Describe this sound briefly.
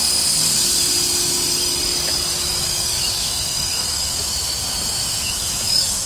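E-flite Blade 400 electric RC helicopter spooling up from rest.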